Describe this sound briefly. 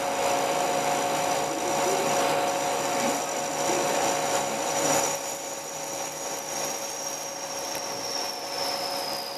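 Small CNC lathe cutting a four-start worm thread: a steady motor hum under the scraping of the tool in the metal.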